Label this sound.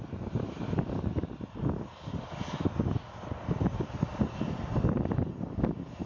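jet engine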